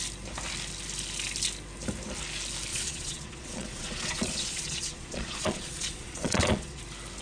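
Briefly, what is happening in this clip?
Hands squeezing and kneading a wet hamburger mixture of ground meat, egg and panko in a stainless steel bowl: steady squishing broken by irregular wet squelches and slaps.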